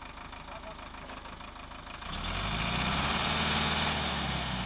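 Sonalika DI-60 RX tractor's diesel engine running steadily, then revved up about two seconds in, getting much louder with a rushing noise before easing slightly near the end.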